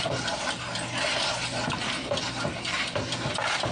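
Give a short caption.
Wooden spoon stirring a thin, creamy coconut-milk mixture in a plastic bowl: soft, irregular scrapes and taps of the spoon against the bowl, with the liquid swishing.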